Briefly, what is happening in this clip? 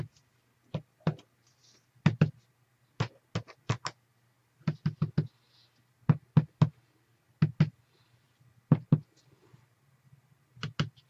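Irregular sharp taps, sometimes two or three in quick succession, with a few short scratchy scrapes: a small white mark-making tool pressed and dragged onto a paper journal page on a tabletop, printing short lines of white acrylic paint.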